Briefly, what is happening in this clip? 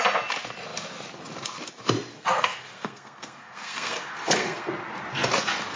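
Cardboard shipping box being opened by hand: packing tape cut along the top and the flaps worked loose, with irregular rustling and scraping of cardboard and frequent sharp knocks and taps against the box.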